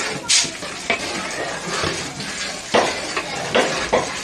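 Metal ladle stirring a large pot of cooking dal, clanking against the pot about six times at an uneven pace.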